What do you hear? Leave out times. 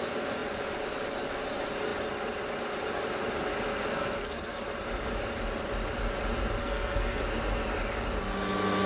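Bridgeport milling machine running, its drill cutting a hole in a cast cylinder cover: a steady motor and spindle hum with the noise of the cut.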